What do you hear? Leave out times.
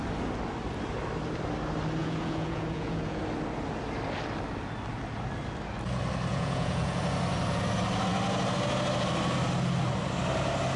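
Fire engines driving past, their diesel engines running under a haze of road and traffic noise.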